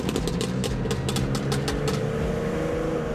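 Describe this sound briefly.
Performance car engine coming off a hard rev, its exhaust popping and crackling as the revs settle: overrun backfire that throws flames from the tailpipes.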